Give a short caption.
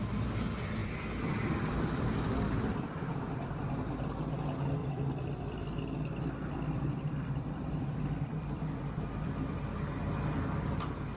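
Gasser hot rod engines running as the cars drive slowly past. First comes a 1946–48 Ford coupe gasser.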